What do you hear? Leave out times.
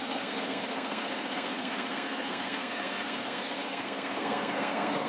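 Engine-driven sawmill circular saw table running steadily while a wooden beam is ripped into thin planks.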